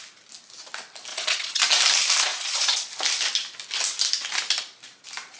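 Clear plastic bag crinkling and rustling in irregular bursts as a plastic compartment box of sprinkles is pulled out of it.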